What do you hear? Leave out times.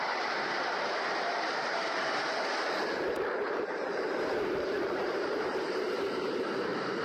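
R160 subway train entering the station and rolling along the platform: a loud, steady rumble of the cars on the rails.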